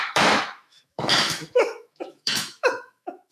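A hand slapping a desk about four times in quick succession amid hearty laughter, followed by a few shorter, softer bursts of laughing.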